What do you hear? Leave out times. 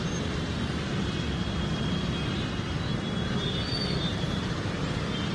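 Steady outdoor street ambience: a low, even rumble of traffic with a hiss over it, and faint short high chirps now and then.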